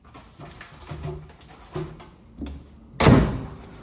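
Soft handling sounds of a food container being set inside a microwave, then the microwave door shut with one loud thunk about three seconds in.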